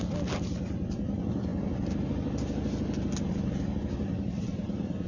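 An engine running steadily at idle, a low even hum with a few faint clicks over it.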